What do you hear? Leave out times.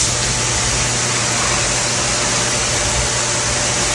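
A steady machine hum.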